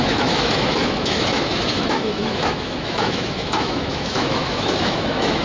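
Stainless steel thali plates clattering and clanking as they are handled and set down on steel tables, many irregular knocks over steady crowd chatter.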